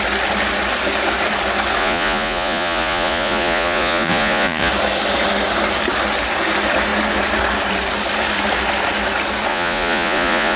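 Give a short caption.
Water swirling and rushing steadily down the drain hole of a whirlpool vortex, with a few brief sharp sounds breaking through.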